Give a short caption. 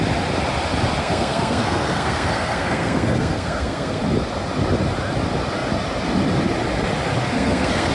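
Ocean surf breaking over a shallow reef, a steady wash of whitewater, with wind on the microphone.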